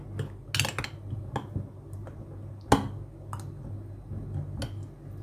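A metal spoon stirring a thick milk, yogurt and seed mixture in a glass mug, clinking against the glass now and then, with the sharpest clink about two and a half seconds in. A low steady hum runs underneath.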